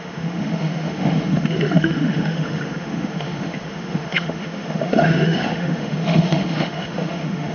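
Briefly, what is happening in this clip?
Underwater sound picked up by a camera below the sea's surface.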